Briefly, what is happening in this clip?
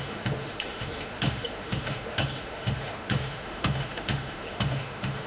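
Wicked Edge guided-system paddles stroked by hand, in turns, along both sides of a clamped M390 knife blade.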